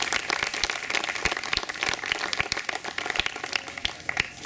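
Crowd of spectators clapping, applause greeting a swimmer who has just been introduced; the claps thin out and fade near the end.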